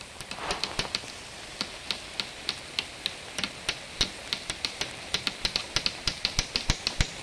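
A hand tool striking wood in rapid, sharp knocks as a cabin frame is built, sparse at first and then quicker, about four a second, in the second half. Steady rain hisses underneath.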